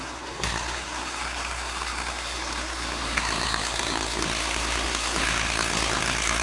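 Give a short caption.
Crawler bulldozer's diesel engine running steadily as the machine works, pushing soil with its blade.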